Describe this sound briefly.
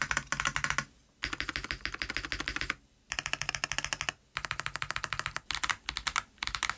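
Typing on a Zuoya GMK67 mechanical keyboard fitted with unlubricated Holy Panda V2 tactile switches: fast runs of key clacks, broken by a few short pauses. Without lube these switches sound a bit scratchy.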